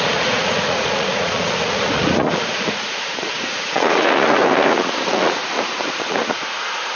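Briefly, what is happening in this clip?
Freight train of autorack cars rolling past at close range, steel wheels running steadily on the rails.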